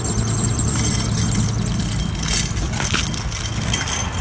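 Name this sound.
hoverboard kart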